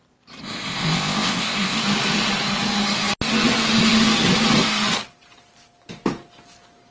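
Cordless drill running under load as it drills into the fender's edge by the wheel arch. It runs steadily for about five seconds with a split-second break just past the middle, then stops.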